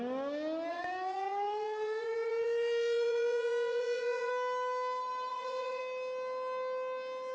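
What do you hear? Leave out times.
American Signal T-128 rotating siren sounding a scheduled test.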